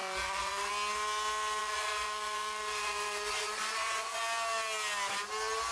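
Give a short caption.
Corded oscillating multi-tool starting up and cutting through the plywood floor along a cabinet edge: a steady, loud buzz whose pitch sags several times as the blade is pressed into the cut.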